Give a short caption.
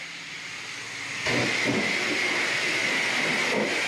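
High-pressure car-wash wand spraying water against a car body.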